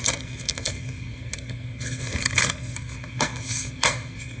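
Plastic DVD case being closed and handled: a series of sharp plastic clicks and scraping rustles, the loudest click about four seconds in, over a faint steady low hum.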